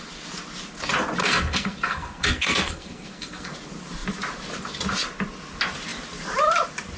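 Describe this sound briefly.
Tuxedo kittens pawing at a wire cage: scattered clicks and rattles of the metal bars.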